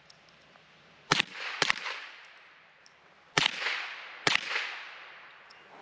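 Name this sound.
rifle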